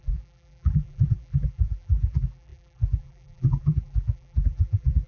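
Computer keyboard being typed on in short bursts of keystrokes, picked up as dull low thuds over a faint steady hum.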